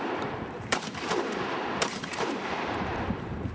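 Two 12-gauge pump shotgun shots about a second apart, each followed shortly by a fainter crack. Near the end comes low scuffling noise of people moving on foot.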